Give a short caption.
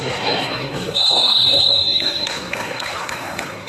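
Youth basketball game in an echoing gym: basketballs bouncing on the hardwood, sneakers squeaking and distant voices.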